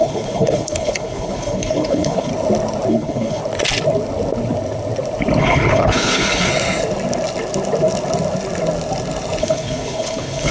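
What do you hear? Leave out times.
Underwater sound picked up through a camera housing: a steady low hum, with a diver's exhaled scuba-regulator bubbles gurgling and rumbling past a few times.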